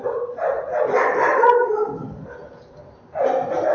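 Dogs barking in shelter kennels, in two bouts: a longer one from about half a second in to two seconds, and a shorter one near the end.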